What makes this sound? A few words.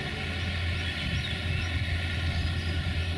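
train horn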